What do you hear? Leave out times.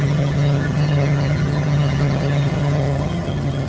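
Passenger van driving on a highway, heard from inside the cabin.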